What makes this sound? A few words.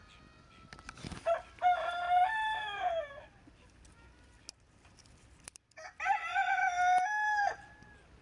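rooster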